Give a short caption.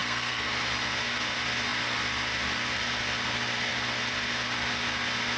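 Front-loading washing machine running with the drum still.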